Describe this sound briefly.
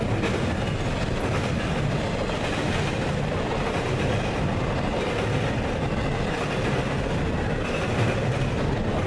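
CSX double-stack intermodal freight train rolling past at speed: a steady rumble of steel wheels on the rails, with the clicks of wheels passing over rail joints.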